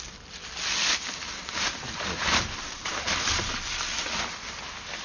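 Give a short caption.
Plastic bags and rubbish crinkling and rustling as a dumpster is rummaged through, in loud, uneven bursts with occasional dull knocks from handling.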